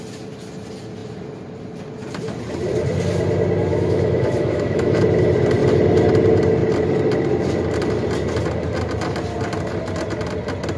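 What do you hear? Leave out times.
Inside a 2021 Nova Bus LFS Hybrid city bus under way.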